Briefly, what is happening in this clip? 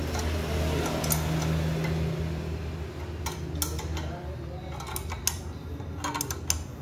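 Steel 14 mm spanner clinking and clicking against the nuts of a diesel engine's fuel injector fittings as they are tightened hard, sharp metal clicks coming at irregular moments, over a low steady hum.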